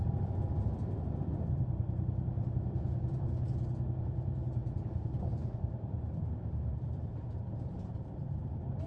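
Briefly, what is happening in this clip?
Caterpillar C9 ACERT diesel engine of a 2004 Neoplan AN459 articulated transit bus, heard from inside the bus as it pulls away.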